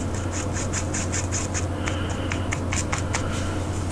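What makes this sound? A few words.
paintbrush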